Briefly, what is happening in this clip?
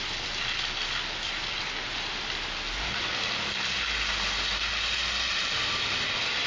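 Heavy rain falling steadily as a dense hiss.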